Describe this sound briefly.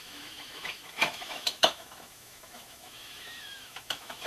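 Packaging of a table-top tripod being handled and opened.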